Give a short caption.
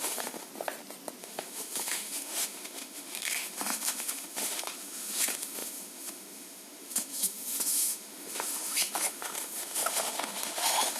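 Hands handling paper and cardboard packaging: a folded paper instruction leaflet rustling as it is leafed through, and a small cardboard box with plastic-wrapped contents crinkling as it is opened, with many short, scattered rustles and clicks.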